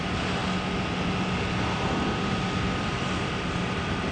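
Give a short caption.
Yamaha MT-10's crossplane inline-four, breathing through an Akrapovic exhaust, running steadily as the motorcycle cruises.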